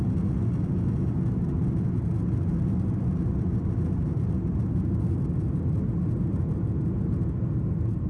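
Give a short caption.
Cabin noise of an Airbus A330 rolling on the runway just after landing: a loud, steady low rumble of engines and wheels.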